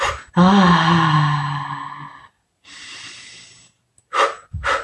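A woman's long voiced sigh on the out-breath after a quick in-breath, one steady low tone that slowly fades over about two seconds: a vocalised exhale of the kind used to breathe through labour contractions. Faint breathing follows, then two short sharp breaths near the end.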